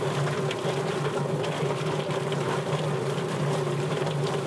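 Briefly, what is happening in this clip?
Yardbird mechanical chicken plucker's electric motor running with a steady hum, the spinning drum tumbling a Cornish Cross carcass against its rubber plucking fingers.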